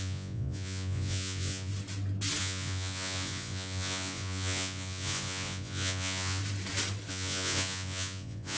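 Sheet of aluminium foil crinkling and rustling as it is pressed and crimped by hand over a metal baking tray. The crinkling comes in bouts, with brief pauses about a half and two and a half seconds in and again near the end, over a steady low hum.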